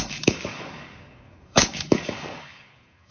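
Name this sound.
rifle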